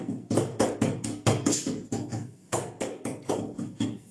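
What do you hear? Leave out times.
Hands patting and pressing a soft yeast-dough round flat on a silicone baking mat.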